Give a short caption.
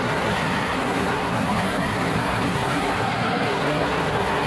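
Airport fire trucks' diesel engines running as they move across the apron: a steady engine rumble with a faint whine.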